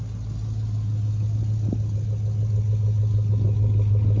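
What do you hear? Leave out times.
Chevrolet Avalanche's 5.3 Vortec V8 idling steadily with a low, even exhaust note.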